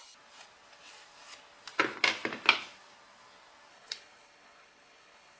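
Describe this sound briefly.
Hard plastic heater vent flaps being handled and set down on a wooden workbench: light rubbing.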